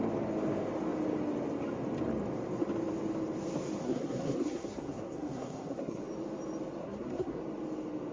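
BMW E36 M3's straight-six engine running at low revs along with tyre and road noise, heard from inside the cabin, slowly getting quieter.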